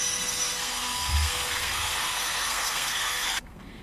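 Makita compact trim router running as it cuts a recess into pine plaque wood: a steady high hiss with a faint whine. The sound cuts off suddenly shortly before the end.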